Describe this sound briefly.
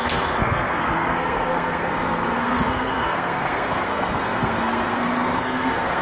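Open-air outdoor ambience: a steady rushing noise with a gusty low rumble, and a faint, slowly rising drone of a distant engine.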